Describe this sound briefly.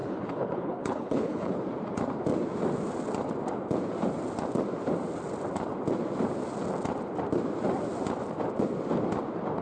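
Aerial fireworks shells bursting in a rapid display.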